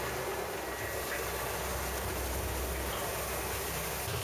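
Steady hum and hiss of a semiconductor wet-bench cleaning machine running, with a brief thump near the end.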